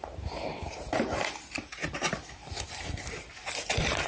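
Cardboard food packaging being handled: a few short rustles and taps, the loudest about four seconds in.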